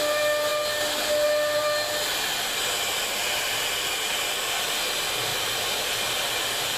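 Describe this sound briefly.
CNC router spindle running at high speed while its bit carves a relief pattern into a wooden panel: a steady hiss of cutting under a high, fixed-pitch whine that comes and goes in stretches.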